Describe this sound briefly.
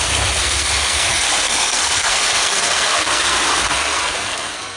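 Lionel O gauge toy trains running on three-rail tinplate track.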